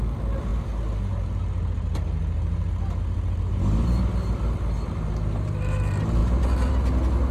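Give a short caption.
Heavy diesel engines of earthmoving machines running, revving up and down several times.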